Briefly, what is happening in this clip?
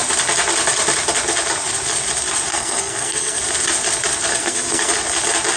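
A fairly wet boar-bristle shaving brush working Wilkinson Sword shave soap into lather, a faint, rapid crackly patter of bristles and wet lather.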